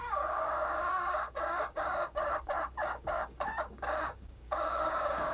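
Hen cackling loudly: a long drawn-out call, then a quick run of short clucks, then another long call near the end.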